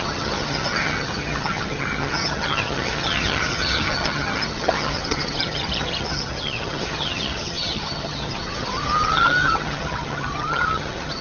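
Waterbirds calling: many short, high, falling calls throughout, with a few longer rising calls about eight and a half to ten and a half seconds in, over a steady faint hiss of open-air ambience.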